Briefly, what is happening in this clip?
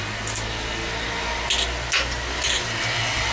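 A person chewing and smacking their lips while eating smoked eel: a handful of short, soft clicks over a low steady rumble.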